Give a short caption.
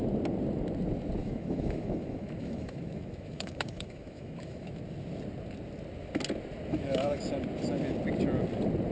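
Wind buffeting a boat-mounted action camera's microphone.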